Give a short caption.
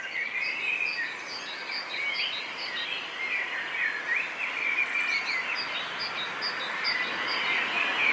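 Dawn chorus.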